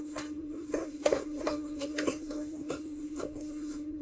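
Thick urad dal batter being beaten by hand in a steel bowl: quick wet slaps and knocks against the bowl at about three strokes a second, stirred continuously in one direction.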